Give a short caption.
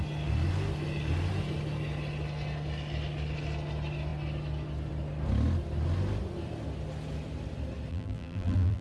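River passenger ferry's diesel engine running steadily under way, a constant low drone. Irregular low rumbles of wind buffeting the microphone come and go over it.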